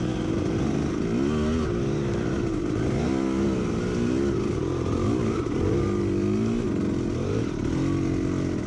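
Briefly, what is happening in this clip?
Two-stroke KTM enduro dirt bike engine revving, its pitch rising and falling again and again with the throttle over rough trail.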